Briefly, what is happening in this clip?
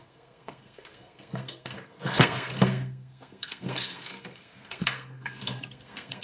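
Irregular metal clanks and knocks as the cut-open steel shell of a refrigerator compressor is handled and pried apart on a workbench.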